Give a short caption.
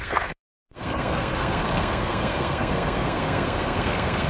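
Small river waves washing onto a sandy bank, with a few louder splashes as wavelets break.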